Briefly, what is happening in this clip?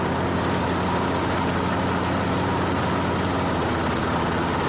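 Portable engine-driven rice thresher running steadily while threshing palay, a constant mechanical hum.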